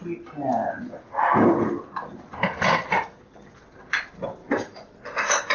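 A metal key working a post office box lock and the small metal box door being opened: a few sharp metallic clicks, the loudest about halfway through.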